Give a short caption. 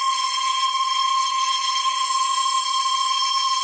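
Small high-speed pulse motor with a bifilar stacked pancake coil running at about 60,000 RPM.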